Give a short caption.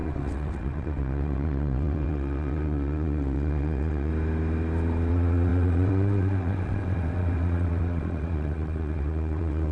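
Suzuki GSR750's inline-four engine through a Fuel stainless round MicroMini exhaust with the dB-killer fitted, running at town speed.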